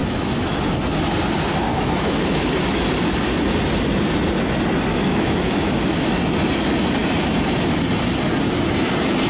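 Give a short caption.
Freight train cars (covered hoppers, tank cars and boxcars) rolling steadily past: a continuous rumble and clatter of steel wheels on the rails.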